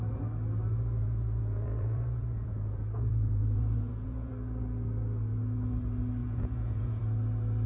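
Excavator's diesel engine running steadily under work, its drone shifting in pitch and level as it goes, with a couple of short sharp knocks about three and six seconds in.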